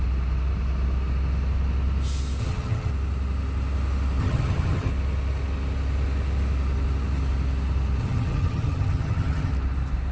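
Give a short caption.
Big truck's engine running steadily as a low drone, heard from inside the cab while it drives slowly.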